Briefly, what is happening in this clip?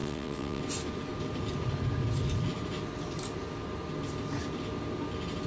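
Steady low rumbling room noise with a constant hum, with faint rustles and small knocks as a cloth doll is picked up and handled.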